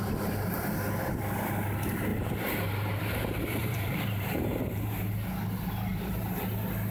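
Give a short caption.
Steady low engine drone with a slight regular throb, heard from a car on a car ferry's vehicle deck.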